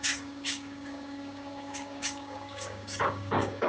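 Scattered light taps and clicks, then a quicker run of heavier knocks near the end, over the faint steady hum of a bathroom extractor fan that runs whenever the light is on.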